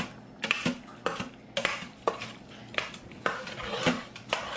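Metal spoon stirring thick potato soup in an Instant Pot's stainless steel inner pot, clinking and scraping against the pot's sides about twice a second.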